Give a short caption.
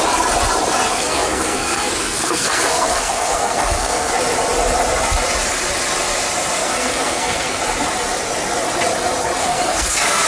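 Water rushing hard from a hose.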